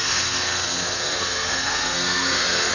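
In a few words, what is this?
RC helicopter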